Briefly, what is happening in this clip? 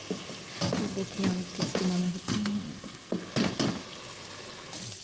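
Beef and broccoli sizzling in a frying pan while a wooden spatula stirs them, scraping and knocking against the pan.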